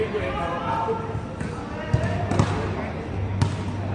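A basketball bouncing on a hard court: a few sharp thuds about two seconds in and another near the end. People's voices talk over the first second or so.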